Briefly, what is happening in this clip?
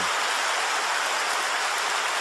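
Large audience applauding.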